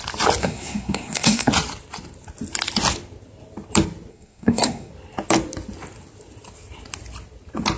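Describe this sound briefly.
Glossy glue slime squeezed, poked and folded by hand, giving irregular sharp clicks and crackles in bursts, with short quieter gaps between.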